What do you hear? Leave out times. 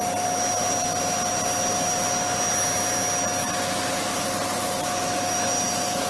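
Vacuum cleaner motor running steadily.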